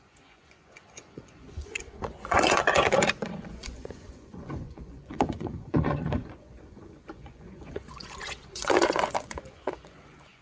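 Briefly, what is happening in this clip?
Water splashing and sloshing as toy die-cast cars drop into it and are moved through it. The sound comes in separate bursts.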